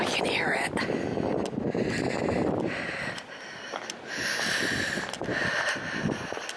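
Footsteps crunching on a stony, pebbly path, irregular clicks of stones underfoot, with a steady rushing hiss that comes and goes in the second half.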